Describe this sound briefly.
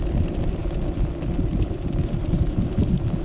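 Tyre of a Kingsong KS14 electric unicycle rolling over cobblestones: a loud, uneven low rumble and rattle, with wind on the microphone.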